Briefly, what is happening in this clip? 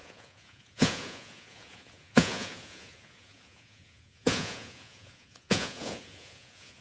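A hand blade swung into weeds, chopping them down.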